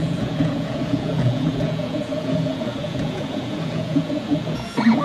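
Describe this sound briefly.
FDM 3D printer printing: the stepper motors whir as the print head moves, with a steady hiss over them.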